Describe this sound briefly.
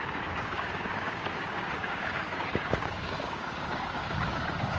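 A dense school of fish thrashing at the water's surface, giving a continuous churning splash and gurgle.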